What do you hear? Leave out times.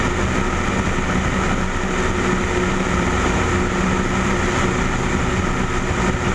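Single-engine light aircraft's piston engine and propeller running at a steady cruise drone, heard from under the wing in the airflow, with no change in pitch or level.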